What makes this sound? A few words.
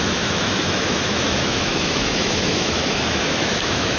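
stream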